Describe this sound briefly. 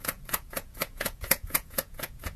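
A tarot deck being shuffled overhand.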